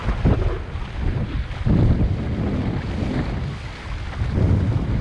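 Wind buffeting the microphone in uneven gusts, over sea water rushing and splashing along a sea kayak's hull and around the paddle blade as it strokes through the chop.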